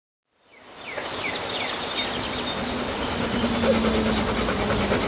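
Summer meadow ambience fading in about half a second in: insects trilling in a steady high-pitched drone, with faint chirps over it.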